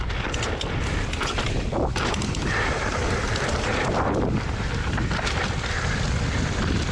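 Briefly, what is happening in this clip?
Wind rushing over an action camera's microphone with mountain-bike tyres rolling over loose dirt and rock on a fast downhill run, the noise rising and dropping unevenly with the bumps.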